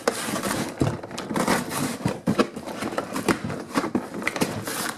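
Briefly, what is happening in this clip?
Cardboard box and plastic toy packaging being pulled, bent and torn by hand: a continuous run of crinkling and crackling with many irregular clicks and snaps.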